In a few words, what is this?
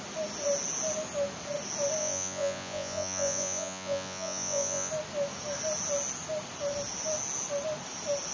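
owl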